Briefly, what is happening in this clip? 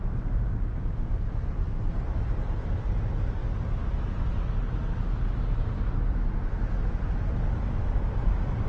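Steady rumble of a car's tyres and engine while driving along a snowy road, heard from inside the cabin.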